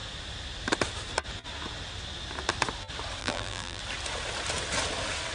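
Monkeys splashing as they swim and climb out of the water: a scatter of sharp slaps and drips, and a longer splash about four to five seconds in.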